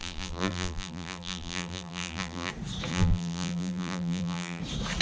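Irregular small clicks, taps and scrapes of hand work on a planter row unit's gauge wheel, as it is unbolted and handled, over a faint steady low hum.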